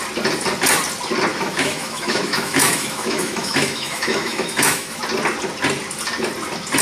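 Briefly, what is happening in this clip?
1912 IHC Victor 4 hp hit-and-miss engine running.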